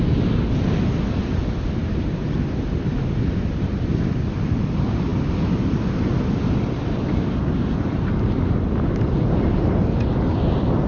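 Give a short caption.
Ocean surf breaking and washing up a sandy beach, mixed with steady wind rumbling on the microphone.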